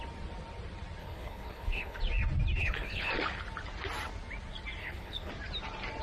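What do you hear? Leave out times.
Small birds chirping: many short, high chirps scattered throughout, over a faint steady tone.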